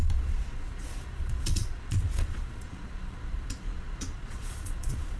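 Computer keyboard typing: scattered, irregular keystrokes, a few at a time, with louder ones just after the start and about one and a half seconds in.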